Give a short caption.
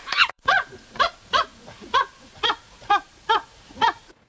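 A run of separate nature sounds. It opens with dry leaf litter rustling and crackling over a low rumble.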